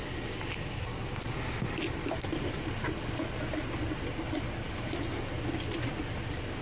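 Plastic wiring connectors and harness clicking and rattling as they are handled and unplugged, with one sharper click a little over one and a half seconds in, over a steady low hum.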